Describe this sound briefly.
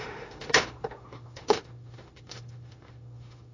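A small motorised craft machine runs with a steady whine.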